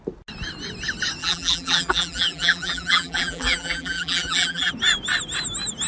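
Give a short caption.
Rapid, high-pitched animal chirping.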